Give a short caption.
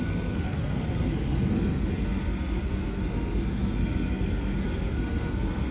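Cabin sound of a Boeing 737-800's CFM56-7B jet engines at taxi idle: a steady rumble and whine.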